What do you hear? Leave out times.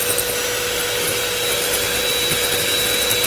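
Electric hand mixer running steadily with a whine, its beaters whipping cream in a glass bowl.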